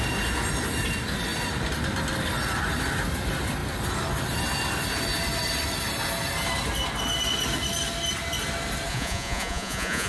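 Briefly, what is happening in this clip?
Loaded centerbeam lumber flatcars of a freight train rolling steadily past, their steel wheels rumbling on the rails.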